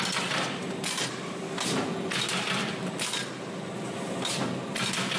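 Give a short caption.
Semi-automatic carton box stitching machine running. Its stitching head clacks sharply in quick clusters as it drives flat wire stitches into corrugated board, over a steady motor hum.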